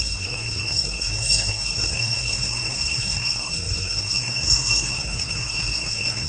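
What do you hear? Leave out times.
Steady, unbroken high-pitched insect drone.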